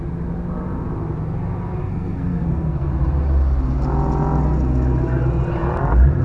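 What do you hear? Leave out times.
Car engine heard from inside a waiting car's cabin.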